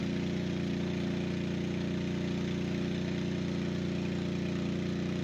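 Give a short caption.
Engine-driven water pump running steadily while pushing a water jet from a hose, with a steady hiss over the engine note.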